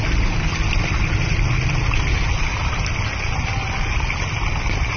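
Hand tractor's single-cylinder diesel engine running steadily with a low, uneven rumble through a chrome wolf-head aftermarket exhaust tip, alongside the wash of water in the flooded paddy.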